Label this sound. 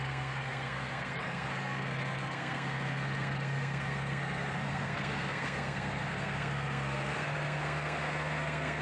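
tractor engine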